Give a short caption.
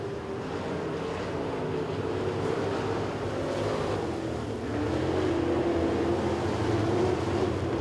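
Several dirt-track Modified Street race cars' engines running at racing speed as the pack goes around.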